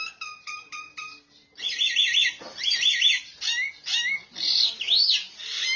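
A myna calling in quick runs of short, sharp chirps, several a second, becoming louder and trilled from about one and a half seconds in, with a few rising-and-falling whistles near the end.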